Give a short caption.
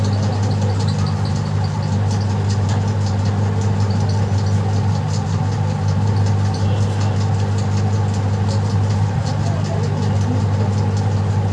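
Hot-air rework station blowing on a phone's circuit board to heat and reflow a power IC, its blower giving a steady, even hum.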